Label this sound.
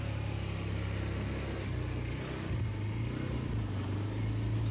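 ATV engine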